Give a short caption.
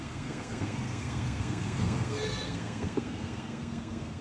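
Stainless-steel pot lids and pans clinking as they are handled and set down.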